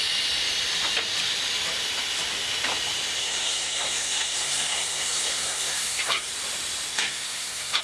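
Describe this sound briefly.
Narrow-gauge saddle-tank steam locomotive passing, with a steady loud hiss of steam and a run of sharp clicks from its wheels over the rail joints.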